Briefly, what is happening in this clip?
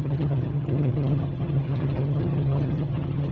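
A steady, low machine hum under a constant noisy rush, unchanging throughout.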